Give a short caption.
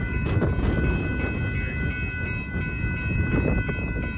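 Railroad crossing warning bell ringing steadily while the crossing gates come down.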